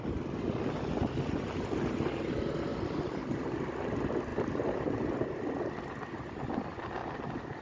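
Motorbike riding along the road: engine and road noise with wind rushing over the microphone.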